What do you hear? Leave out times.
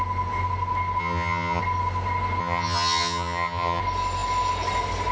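VIA Rail F40PH-series diesel locomotive and its passenger coaches pulling into a station and slowing to a stop. The diesel engine gives a low rumble under a steady high-pitched squeal from the wheels and brakes.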